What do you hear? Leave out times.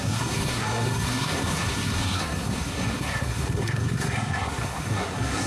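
Busy street traffic at night.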